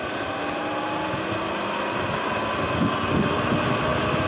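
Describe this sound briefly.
Sur-Ron X electric dirt bike's motor whining in pitch with road speed.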